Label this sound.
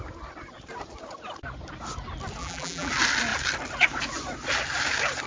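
chickens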